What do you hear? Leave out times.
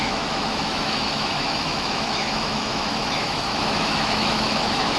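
WAP-7 electric locomotive standing at the platform with its equipment running: a steady hum over an even rushing noise.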